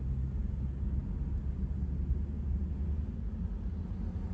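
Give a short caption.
Steady low rumble of a car driving through city traffic, engine and tyre noise.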